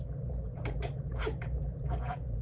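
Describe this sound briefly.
A person gulping a drink from a plastic cup: scattered short swallowing and wet mouth clicks, over a steady low hum.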